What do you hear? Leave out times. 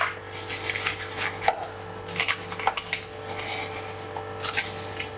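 A kitchen knife cutting up a raw chicken: irregular knocks and scraping as the blade works through the joints.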